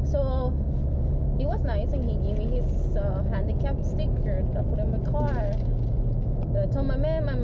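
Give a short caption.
Steady low road and engine rumble heard inside the cabin of a moving car, with a person's voice coming and going over it.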